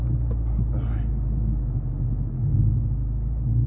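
Car engine running steadily, heard from inside the cabin while driving slowly over bumpy ground, with some low rumbling from the rough track about two and a half seconds in.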